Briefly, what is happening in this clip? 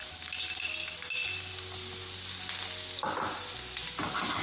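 Diced onion sizzling in hot olive oil in a non-stick frying pan, with small crackles throughout.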